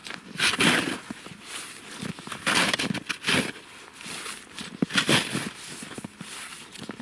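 Plastic NIX 2 snow shovel digging into deep snow and tossing it: several crunching, scraping scoops a second or two apart.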